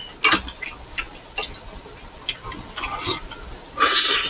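Eating noises: small irregular clicks of chopsticks and mouths, then about four seconds in a loud, hissy slurp from a bowl lasting over half a second.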